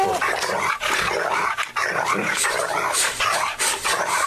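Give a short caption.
A pack of dogs making dog noises all at once.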